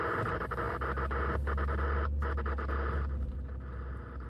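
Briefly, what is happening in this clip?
Scanner radio hiss: loud static with the squelch open, cutting out briefly again and again.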